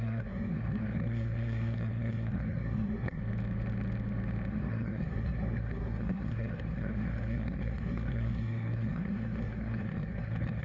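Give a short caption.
John Deere D140 lawn tractor's engine running steadily under load, driving a snowblower attachment that throws snow out of its chute. A loud, even engine hum with no change in speed.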